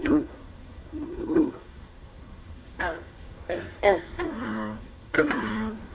Cornwall, VT, USA - Frog pond
Late evening bullfrogs around a large landscaped pond.